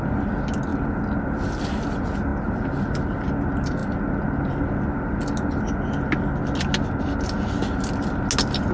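Steady hum inside a car's cabin, with faint chewing and scattered small clicks, and one sharp plastic click near the end as a water bottle is handled.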